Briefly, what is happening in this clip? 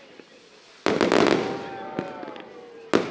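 Fireworks going off.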